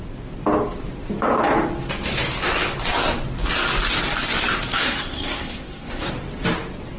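Two knocks of hard plastic mixer parts, the second louder, then a clear plastic bag crinkling and rustling for several seconds as a mixer jar is worked out of it.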